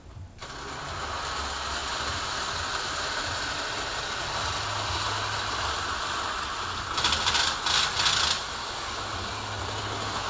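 HO scale model freight train running on its track: a steady rattling hiss of the locomotive's motor and gears and the wheels on the rails, starting about half a second in. A short, louder clattering comes a little past the middle.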